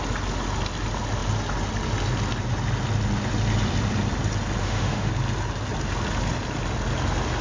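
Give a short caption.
Park fountain running: its water jet, and water overflowing the basin rim, splash steadily into the pool below as a constant rushing hiss. A low hum sits underneath and grows louder at times.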